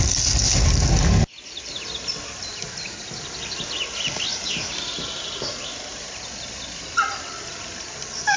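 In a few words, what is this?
wind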